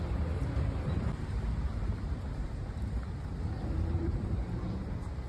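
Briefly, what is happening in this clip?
City street traffic: cars driving past with a steady low rumble.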